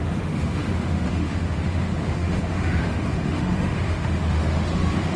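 A steady low background rumble, even and unbroken.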